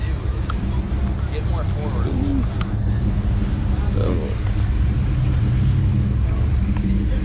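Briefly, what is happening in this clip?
A motor vehicle engine idling, a steady low hum.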